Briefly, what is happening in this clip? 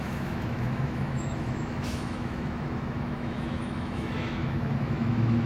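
City street traffic: vehicles going by.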